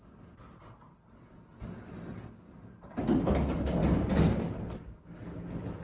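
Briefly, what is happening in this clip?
Elevator doors sliding along their track.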